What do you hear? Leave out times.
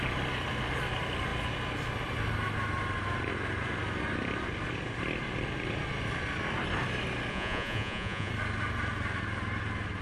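2019 Suzuki King Quad 750's single-cylinder four-stroke engine running steadily under way on a dirt trail.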